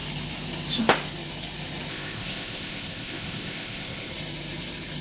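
Pieces of beef with spices and yogurt sizzling gently in a pot on the stove, a faint steady sizzle, with one short click about a second in.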